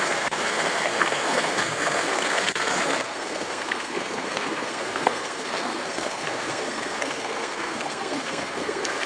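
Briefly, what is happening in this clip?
Small mountain creek rushing and splashing over a rock step into a pool, a steady water noise.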